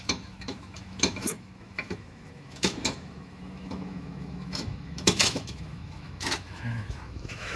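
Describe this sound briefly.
Scattered metallic clinks and knocks of hand tools and parts being handled under a car during a motor mount replacement, coming in short clusters with quieter gaps between, over a faint low hum.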